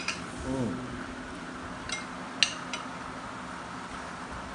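A few sharp clinks of a spoon against a plate while someone eats, the loudest about two and a half seconds in, over a steady low hum.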